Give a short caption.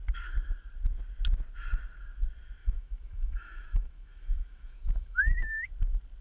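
A person walking steadily over rough grassland.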